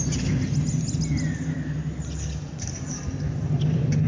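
Small birds chirping over the faint, steady low hum of an approaching Airbus A320 airliner; the hum grows louder over the last second as the jet draws near.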